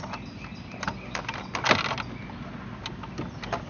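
Small plastic wiring-harness connector and dash trim being handled: a scatter of light plastic clicks and rattles as the locking tab is pressed and the plug is wiggled loose, the loudest click about two seconds in.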